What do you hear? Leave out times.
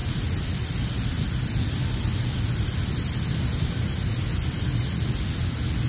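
Coleman gas stove burner running with a steady hiss under a pot of water at or near the boil.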